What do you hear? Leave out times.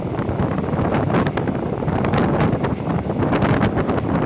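Wind buffeting the microphone over the running noise of a diesel railcar, heard from its open door or window while the train travels. A steady loud rush with many short clicks and knocks mixed in.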